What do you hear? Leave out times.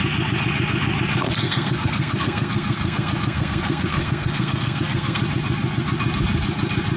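A small engine running steadily nearby, a regular low pulse repeating quickly throughout.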